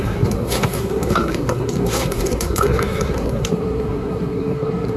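Slime being kneaded and mixed by hand in a bowl to work in colouring: soft squishing with scattered small clicks.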